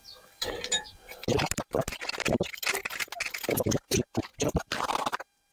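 Plastic garden rake scraping through loose, dry soil in a run of irregular strokes.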